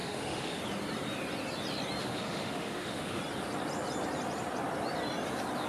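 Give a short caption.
Din of many starlings and sparrows chirping and chattering at dawn, dense overlapping calls over a steady background hum.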